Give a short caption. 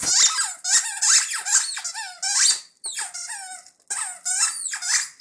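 Squeaker in a plush dog toy squeaking over and over as a dog chews it, in quick runs of squeaks.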